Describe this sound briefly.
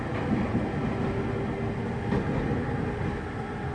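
Izukyu 3000 series electric train running, heard from inside the passenger car.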